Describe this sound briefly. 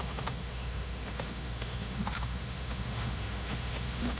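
Steady high-pitched drone of forest insects.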